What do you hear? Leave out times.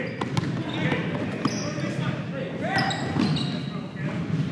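Basketball dribbled on a hardwood gym floor, its bounces mixed with players' indistinct shouts and voices, echoing in a large gymnasium.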